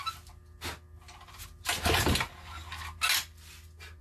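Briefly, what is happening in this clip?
Old lawnmower engine with no blade being pull-started: the recoil starter cord is yanked again and again, each pull a short rasping crank, without the engine catching. The owner blames the missing blade for the hard starting.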